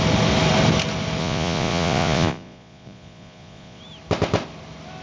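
A loud steady rushing noise with a low hum ends in a single sharp bang about two and a half seconds in. After a quieter stretch come two short, rapid bursts of machine-gun fire near the end.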